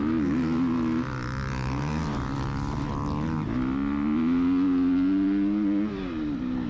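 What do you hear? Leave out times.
2022 KTM 250 XC-F four-stroke single with an FMF titanium silencer, being ridden hard on a dirt track.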